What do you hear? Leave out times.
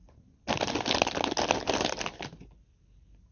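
Plastic snack bag of banana chips crinkling and rustling as it is handled, in three spells.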